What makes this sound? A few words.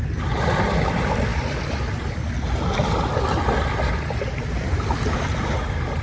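lake waves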